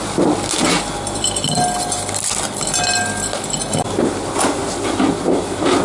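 Crusty sesame-coated Greek Easter bread ring (koulouri) broken apart by hand over a china plate: a string of sharp crackles and knocks, with the plate clinking and ringing briefly a couple of times, then fainter clicks.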